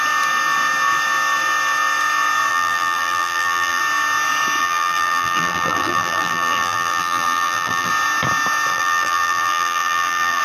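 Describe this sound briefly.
Steady electrical whine of a camcorder sealed in an underwater housing, heard through the water.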